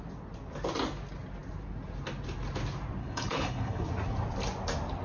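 Handling clatter of a clear plastic takeaway container and a fork while eating: a sharp click about a second in, a louder knock about three and a half seconds in, and a few faint ticks after it.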